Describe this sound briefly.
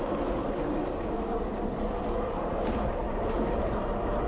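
Sondors MadMods electric bike rolling along at speed: a steady hum from its fat tyres and electric motor, with road rumble, wind on the microphone and a few faint ticks.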